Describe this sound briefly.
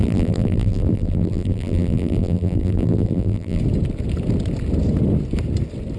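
Norco Storm hardtail mountain bike riding down a rough, dry dirt singletrack. A loud, constant low rumble runs under frequent small knocks and rattles from the bike going over the bumps.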